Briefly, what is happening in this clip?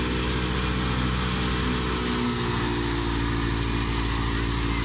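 Sattar wheat thresher running at a steady speed while threshing wheat, its drum and belt drive turning, with the engine that drives it: an even, steady low drone.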